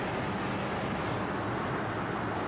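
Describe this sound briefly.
Car driving at steady speed, heard from inside the cabin: a steady mix of tyre noise and engine hum, with a faint steady tone that comes and goes.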